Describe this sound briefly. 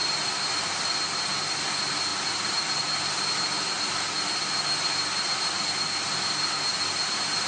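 Chiller plant-room machinery running: a loud, steady whirring noise with a constant high-pitched whine over it.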